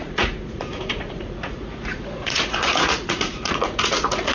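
A single click, then from about halfway through a quick run of crackles and clicks as a plastic package of sliced salami is handled and opened.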